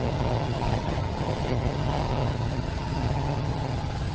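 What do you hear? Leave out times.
Subway car running noise as the train brakes into a station.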